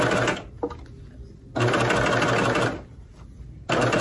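Baby Lock cover stitch machine stitching a seam on stretch fabric in short stop-start bursts. It runs briefly at the start, stops, runs for about a second in the middle, stops again, and starts up once more near the end.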